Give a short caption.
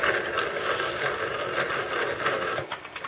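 Stanley 700 corner vise being cranked shut by its handle: the metal screw turning with an irregular run of small metallic clicks and rattles as the jaws close.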